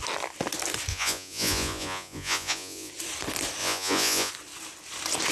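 Footsteps crunching and rustling through dry fallen leaves and twigs on a forest floor, with many irregular small crackles and a longer rustle near the end.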